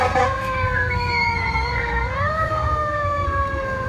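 Fire truck siren wailing: a slow fall in pitch, a quick rise about two seconds in, then a slow fall again. A brief loud blare sounds right at the start, and a second, higher wavering siren joins briefly in the middle, over a low engine rumble.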